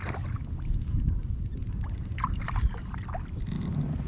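Water splashing in short bursts as a hooked bass is reeled to the side of a kayak, over a low rumble of wind on the microphone.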